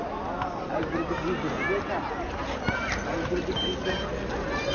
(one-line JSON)
{"title": "Piazza Maggiolini, Parabiago, gente che parla", "date": "2010-06-24 21:37:00", "description": "Gente che parla in piazza al termine di una calda giornata estiva", "latitude": "45.56", "longitude": "8.95", "altitude": "183", "timezone": "Europe/Rome"}